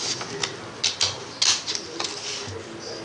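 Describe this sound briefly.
Scissors cutting through a sheet of paper along a curved line: irregular sharp snips as the blades close, with paper rustling between them.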